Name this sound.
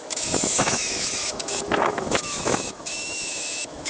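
cordless drill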